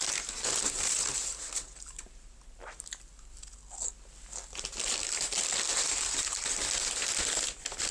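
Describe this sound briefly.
Brown McDonald's paper takeaway bag crumpled and folded up in the hands.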